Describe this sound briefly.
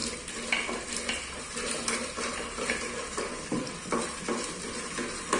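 Wooden hand masher (mathu) churning cooked kumutti keerai greens in a clay pot to make kadaiyal. A steady mashing noise is broken by many small knocks of wood against the pot.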